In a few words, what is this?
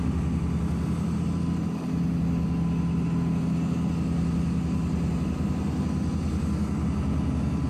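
boat engine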